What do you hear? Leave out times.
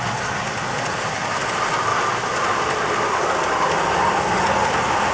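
Large-scale garden model train, electric locomotives hauling freight wagons, running past on the track: a steady rolling rumble of wheels and motors.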